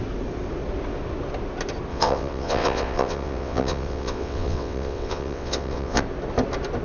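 Light, irregular clicks and taps as a transmission control module and its bracket are fitted by hand and its bolts started, about a dozen over a few seconds beginning about one and a half seconds in, over a steady low hum.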